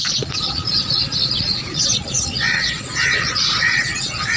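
Small birds chirping and calling, many short high chirps with several notes close together in the second half, over a steady low rumble.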